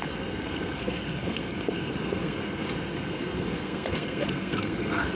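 Dog eating wet food from a stainless-steel bowl: small scattered clicks and wet mouth sounds, with one sharper click a little past three and a half seconds in. A steady rush of river water runs underneath.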